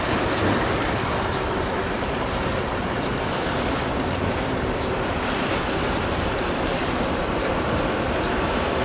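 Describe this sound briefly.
Steady wash of water and wind on the microphone, with a faint steady hum of machinery from the passing bulk carrier.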